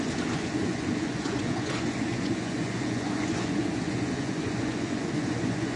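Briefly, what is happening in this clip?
A steady low rushing noise, with a few faint short clicks scattered through it.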